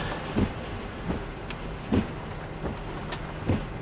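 Inside a stopped car's cabin: a faint steady hum with a handful of sharp, irregularly spaced taps on the car, about one every half second to second.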